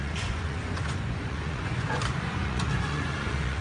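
Several sharp clicks and taps as a laptop hard disk and its connector are handled and plugged into a laptop, the loudest about a third of half a second in. A steady low rumble like road traffic runs underneath.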